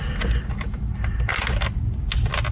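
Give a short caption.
Scattered clicks and light metallic taps of needle-nose pliers handling a hose clamp on a rubber hose.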